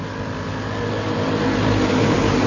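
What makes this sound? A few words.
go-kart engine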